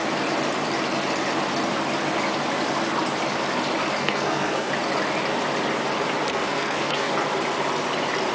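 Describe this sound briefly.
Steady rush of running, splashing water, with a few faint ticks scattered through it.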